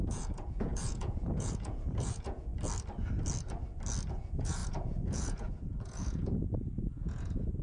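Manure spreader floor conveyor running: its chain and slats clank in a steady rhythm about every two-thirds of a second, over the low steady running of the drive. The clanks thin out near the end.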